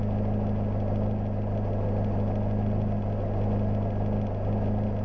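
Cozy Mk IV canard pusher's engine and propeller running at a steady, even drone, heard from inside the closed cockpit.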